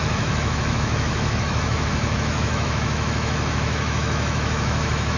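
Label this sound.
baler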